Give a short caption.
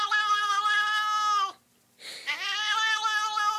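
A cat's weird meow.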